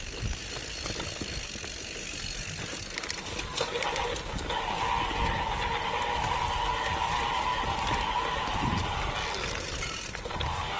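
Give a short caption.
Mountain bike ridden downhill over a rocky trail: wind rumble on the camera microphone with the tyres, chain and frame rattling and knocking over stones.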